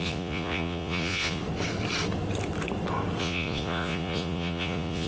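A person chewing a mouthful of pumpkin cake donut close to the microphone: soft, moist chewing with scattered small mouth clicks. A short, sharp bite or smack about one and a half seconds in is the loudest sound.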